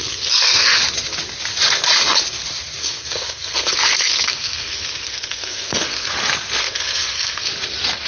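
Papery husk leaves being torn and peeled back by hand from a ripe ear of hybrid maize: a crackling rustle in several bursts, with one sharp snap about five and a half seconds in.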